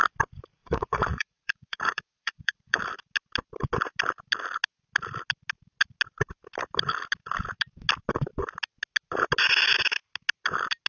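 A blue tit scratching and rustling in the moss of its nest inside a wooden nest box, heard as many short, irregular bursts of scratching and bumping that start and stop abruptly.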